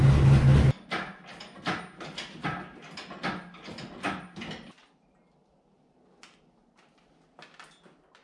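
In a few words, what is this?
car engine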